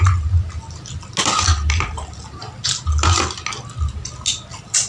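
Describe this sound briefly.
Close-up mukbang eating sounds: chewing and wet mouth smacks as two people eat snapper-head curry with rice by hand, with fingers picking flesh from the fish head. Irregular sharp clicks and smacks come throughout, with soft low thumps.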